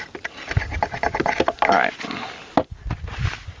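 Light clicks and rustles of a hatchet and a peeled green wooden stick being handled, with one sharp knock a little under three seconds in.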